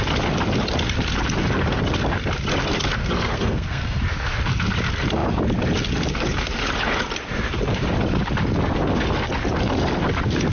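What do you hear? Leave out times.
Enduro mountain bike descending a rocky dirt trail at speed: tyres running over dirt and stones with constant clatter and rattling of the bike from the rough ground.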